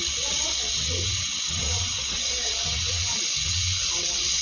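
LPG-and-oxygen torch flame hissing steadily, playing on scrap copper in a brick crucible to melt it.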